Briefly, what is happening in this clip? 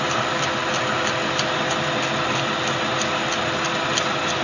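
Okuma lathe running steadily while its tool turns a long steel shaft, the cut throwing off chips: an even machine hum with a few steady gear tones and a fast, even ticking over it.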